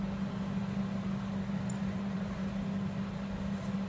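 Steady low background hum with an even hiss, unchanged throughout, with one faint tiny tick about two seconds in.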